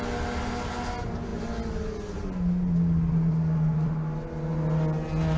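Toyota GT86 race car's flat-four engine heard from inside the cockpit, its revs falling as the driver lifts off and brakes in fourth gear. It then settles to a steady low drone through the corner and picks up again near the end as the throttle goes back on.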